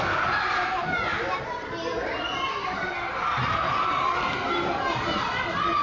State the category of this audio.
Soundscapes > Indoors